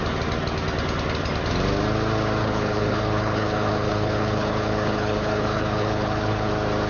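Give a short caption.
Cub Cadet SC500K lawn mower's 173cc engine starting from cold on choke: a sharp click.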